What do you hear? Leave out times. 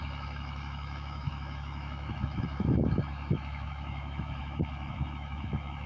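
Tractor engine pulling a plough in a distant field, a steady low drone, with irregular low thumps on the microphone.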